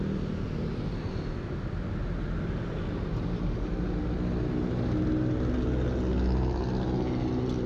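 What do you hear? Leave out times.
Motorcycle engines running close by at low speed.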